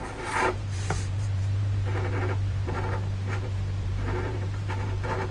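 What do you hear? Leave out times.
Pen scratching on paper in short, quick strokes as a line drawing is drawn.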